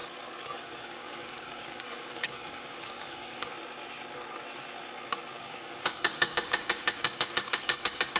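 KitchenAid stand mixer running, its beater working thick cheesecake batter in a stainless steel bowl: a steady motor whir with a few light clicks. About six seconds in comes a rapid run of sharp, regular clicks, about eight a second. It lasts some three seconds and is the loudest sound.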